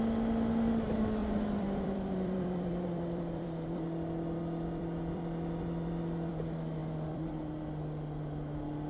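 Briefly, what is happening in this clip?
Honda CB650R inline-four engine running on the move.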